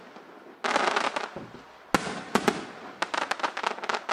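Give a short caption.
Aerial firework shells bursting in quick clusters of sharp bangs and crackling, each burst trailing off.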